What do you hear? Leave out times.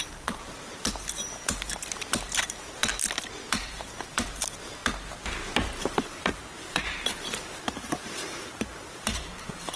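Hatchet chopping and splitting a short log section on a chopping stump.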